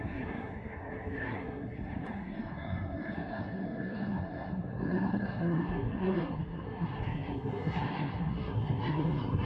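Steady rushing engine roar with a faint high whine that slowly falls in pitch, like a distant aircraft passing over. It grows a little louder about halfway through.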